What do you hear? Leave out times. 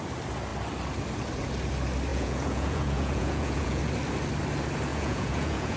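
Small stream rushing steadily down a narrow stone-lined channel.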